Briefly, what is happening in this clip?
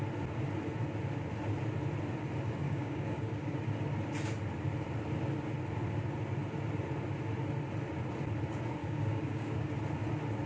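Steady machine hum of a blower or fan running, with a few faint light ticks of small metal tools being handled.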